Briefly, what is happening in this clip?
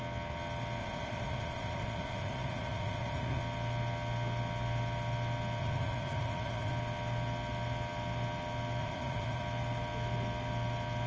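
Steady electrical hum with a cluster of fainter, higher steady whining tones above it, unchanging throughout.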